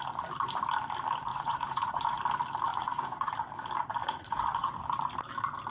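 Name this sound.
coffee maker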